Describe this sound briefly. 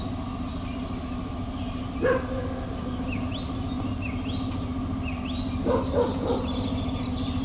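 Songbirds singing, with many short rising chirps and a short lower call repeated now and then, often in pairs.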